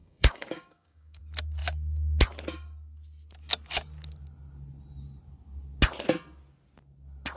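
Bolt-action .22 LR rifle firing: three sharp cracks, about two and three and a half seconds apart, with softer clicks between them. A low steady rumble comes in about half a second in.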